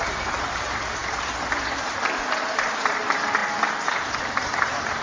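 Audience applauding: a steady wash of many hands clapping, with single claps standing out.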